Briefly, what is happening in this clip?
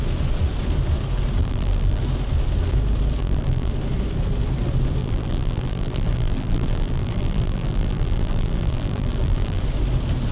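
Heavy rain on a moving car, heard from inside the cabin: a steady hiss of rain on the body and windscreen over a low rumble of tyres on the wet, waterlogged road.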